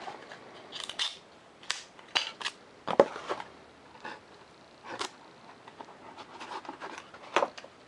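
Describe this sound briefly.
Clear Scotch tape being pulled off its roll in short, crackly strips and torn off, with irregular sharp clicks and rustles as the strips are pressed onto foam board to hinge an aileron.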